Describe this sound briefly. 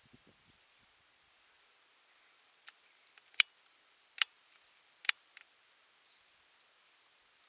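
Insects chirping in a high, steady, evenly repeating pulse.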